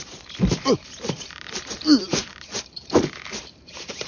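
Short wordless vocal sounds, grunts and strained cries, several in quick succession with sliding pitch.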